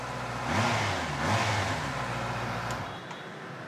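Honda CB650R's inline-four engine idling through its stock exhaust, running fairly smooth and quiet. It is revved briefly twice about a second in, and the engine drone drops away about three seconds in, as if switched off.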